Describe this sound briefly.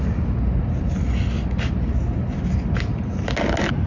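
Scissors snipping through empty plastic squeeze tubes.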